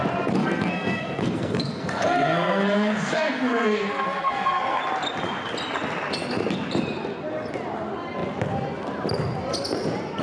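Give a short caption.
Basketball game sounds in a gymnasium: a ball bouncing on the court floor again and again amid players' and spectators' voices calling out.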